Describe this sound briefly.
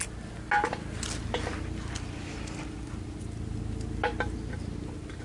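Manila tamarind pods being shelled by hand, with pieces dropped onto stainless steel plates: a handful of short, sharp metallic clinks.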